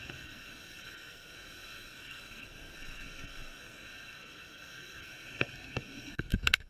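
Steady rush of dam spillway water churning into the river below. A few sharp knocks come near the end, from the camera being handled. After the knocks the rush gives way to a quieter flow.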